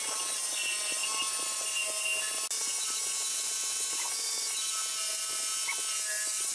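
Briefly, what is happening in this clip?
Electric hammer drill boring into a plastered masonry wall: a steady motor whine over a rapid hammering rattle.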